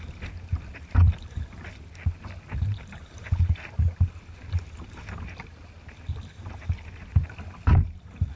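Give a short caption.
Choppy water slapping and splashing against a kayak's hull as it moves through waves, with wind rumbling on the microphone. Several sharp knocks stand out.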